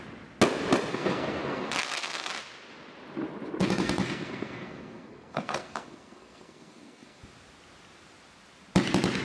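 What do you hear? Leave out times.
24-shot consumer fireworks cake (Dominator 'Chillax') firing in volleys.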